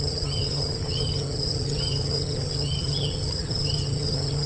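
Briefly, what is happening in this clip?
Late-summer insect chorus.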